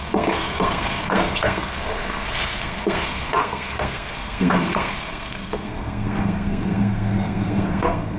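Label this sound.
blender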